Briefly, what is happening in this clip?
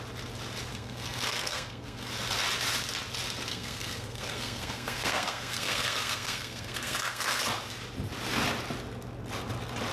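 Clear plastic packing wrap crinkling and rustling in irregular bursts as the parts of a floor corker are pulled out of it and unwrapped.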